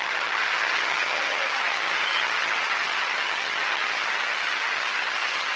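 Large audience applauding, a dense, steady clapping that holds throughout.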